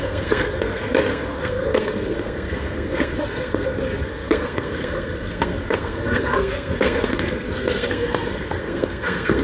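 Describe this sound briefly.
Tennis balls struck by rackets during doubles play on a clay court.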